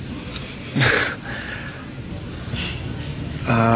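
Crickets chirping in a steady, high, continuous trill, with one brief falling sound about half a second in.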